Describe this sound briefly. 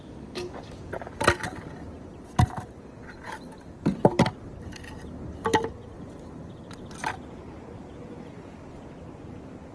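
Sharp wooden knocks, about ten of them, as firewood is split with an axe on a chopping block and the split pieces are set down clunking on gravel under an iron stand.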